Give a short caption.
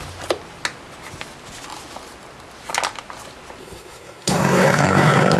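Clear plastic bag crinkling and rustling as it is handled, with sharp clicks.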